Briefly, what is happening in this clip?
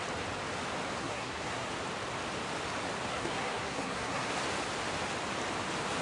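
Whitewater rapids rushing: a loud, steady roar of churning water.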